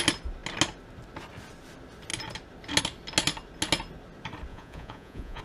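Sharp metallic clicks and clinks of a Suzuki RM-Z250's transmission gears and shafts being handled and seated in the aluminium crankcase half, in two clusters of several clicks with a pause between, and one more near the end.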